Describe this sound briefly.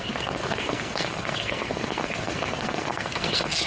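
Rain pattering steadily in a dense crackle of small drop ticks, with a few louder drop hits along the way.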